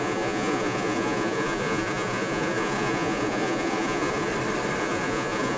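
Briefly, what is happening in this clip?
Borde self-pressurizing white-gas (naphtha) stove burning at full output under a pot of water, with a steady, unbroken hiss of the burner flame.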